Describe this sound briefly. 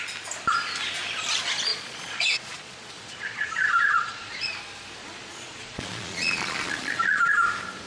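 Birds chirping and calling.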